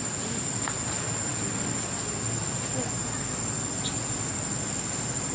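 Insects, crickets or cicadas, droning steadily at one high pitch, with a single sharp click about a second in.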